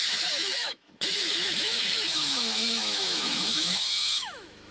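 Handheld cut-off grinder cutting through the sheet-metal fender lip, its pitch wavering as it bites into the metal. It cuts out briefly about a second in, runs on, then is released near the end and winds down with a falling whine.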